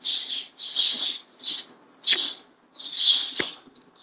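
A bird chirping: a string of short, high calls about two a second, with one brief falling whistle a little past three seconds in.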